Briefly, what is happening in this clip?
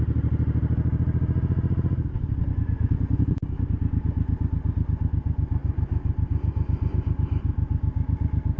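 2013 Suzuki Boulevard M90's 1,783 cc V-twin engine running while riding, heard from a mic inside the rider's full-face helmet.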